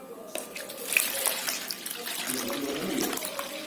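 Water pouring from a plastic bottle into a plastic container, starting about half a second in and running steadily.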